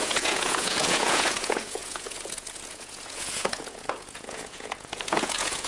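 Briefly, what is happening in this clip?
Dry debris and litter rustling, crackling and crunching as it is pushed through and trampled.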